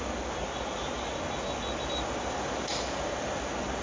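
Steady in-car background noise picked up by a dashcam in slow city traffic: a low engine and road hum under an even hiss, with one sharp click about three seconds in.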